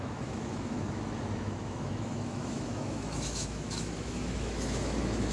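Street traffic noise, with a heavy truck passing close by: its deep rumble builds from about halfway through and peaks near the end. A few faint short clicks sound over it.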